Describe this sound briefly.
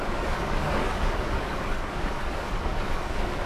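Holden HK's engine and road noise heard from inside the cabin while driving, a steady even drone with no pinging to be heard.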